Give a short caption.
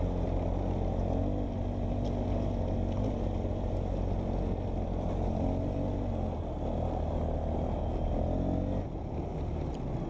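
Single-cylinder four-stroke ATV engine running as the quad is ridden over a rough trail. The engine pitch rises and falls with the throttle.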